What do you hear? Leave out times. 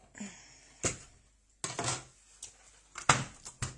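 Die-cut cardstock and cutting plates handled on a crafting table: a string of irregular sharp taps and clicks with soft paper rustling.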